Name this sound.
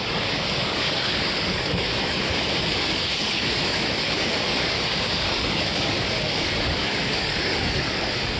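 ocean waves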